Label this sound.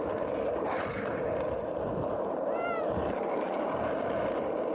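skateboard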